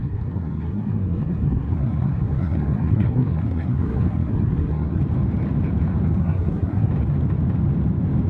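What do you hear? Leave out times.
Boeing 777-300ER's GE90 engines at takeoff thrust and the rumble of the takeoff roll, heard from inside the cabin.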